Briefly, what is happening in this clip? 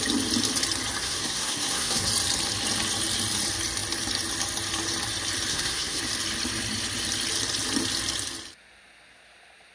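Kitchen faucet running full into a stainless steel sink, the stream splashing over a freshly printed water-washable resin part still on the printer's build plate as uncured resin is rinsed off.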